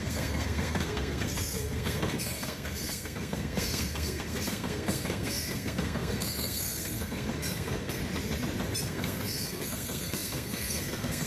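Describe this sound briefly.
Freight train of loaded covered hopper cars (salt hoppers) rolling past at close range: a steady rumble of steel wheels on rail with repeated clacking as the wheels cross rail joints.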